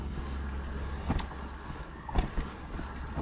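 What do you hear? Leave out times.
Mountain bike descending a rough dirt trail: a steady rush of wind on the microphone and tyres rolling over dirt.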